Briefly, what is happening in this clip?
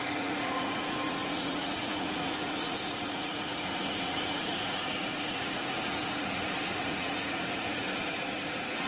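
Double-head CNC router carving a relief pattern into a panel: the spindles cutting under brush dust shoes, with the dust extraction running, a steady loud machine noise.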